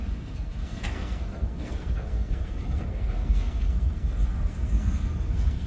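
Boxcars of a freight train rolling slowly past: a steady low rumble of steel wheels on rail, with scattered clicks and clanks.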